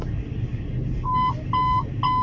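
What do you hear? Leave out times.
A steady low rumble.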